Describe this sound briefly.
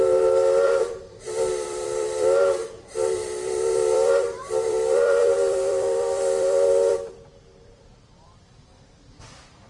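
Steam locomotive's chime whistle sounding a chord in four blasts, the last one longest.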